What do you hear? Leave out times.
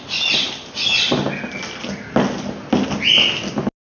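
A spatula stirring thick mashed potato with chopped sausage and meat in an enamel bowl: wet squelching with a few knocks of the spatula against the bowl.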